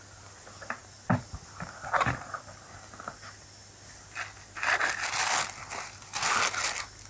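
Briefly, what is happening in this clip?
A cardboard mailer box being opened.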